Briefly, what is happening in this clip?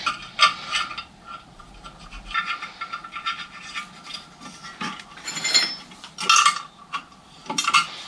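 Irregular metal clinks, taps and scrapes as a furnace's gas manifold and gas valve are handled with hand tools, with short squeaks and rubbing between them.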